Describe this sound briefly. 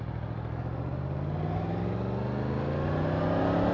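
Motorcycle riding at speed: wind noise and a 2018 Yamaha MT-10's crossplane inline-four running.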